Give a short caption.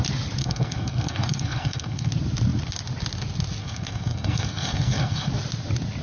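Campfire of dry leaves and split kindling catching, crackling with many irregular sharp snaps and pops over a low steady rumble.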